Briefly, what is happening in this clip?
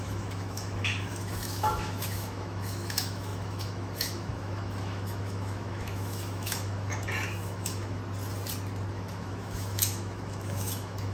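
Young macaques biting and chewing crisp apple slices: scattered short crunches and small clicks, over a steady low hum.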